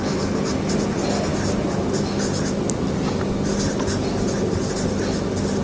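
Felt-tip marker writing on paper: faint, quick strokes coming in short clusters, over a low steady hum.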